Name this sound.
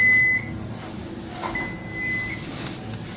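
elevator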